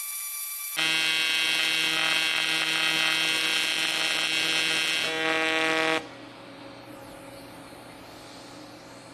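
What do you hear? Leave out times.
A few sharp metal clicks as a V-band clamp is fitted.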